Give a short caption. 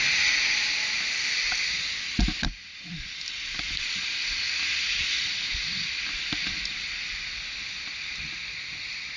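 Steady hiss of tyres rolling over a wet road, swelling and fading, with several sharp knocks along the way.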